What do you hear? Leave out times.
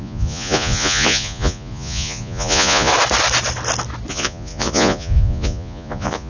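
Domestic cat shifting and stepping on a fabric bedspread close to the microphone.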